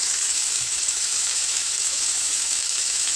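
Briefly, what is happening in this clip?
Cod fillet, coated in flour, sizzling steadily as it fries in hot oil in a pan.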